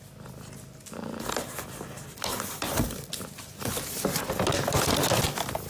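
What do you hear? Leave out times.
A cat purring inside a paper carrier bag, with the bag's paper rustling and crinkling now and then.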